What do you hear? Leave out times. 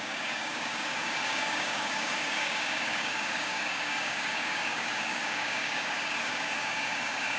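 Heavy diesel machinery running steadily under load, with a thin high whine over the engine noise.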